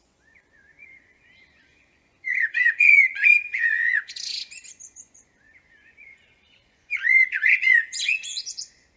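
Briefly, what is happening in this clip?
Common blackbird singing: each phrase is a mellow, fluting warble that ends in a higher, squeaky twitter.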